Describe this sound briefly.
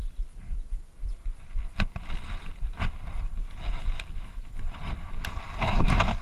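Handling noise from a baitcasting reel (Shimano Curado) being cranked and a rod being worked.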